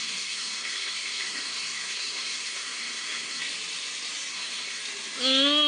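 Steady faint hiss, then about five seconds in a loud, drawn-out vocal exclamation that dips and rises in pitch.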